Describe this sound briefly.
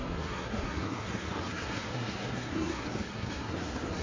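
Freight train of tank cars rolling past close by, its wheels clattering steadily over the rail joints. A faint high whine comes and goes over the clatter.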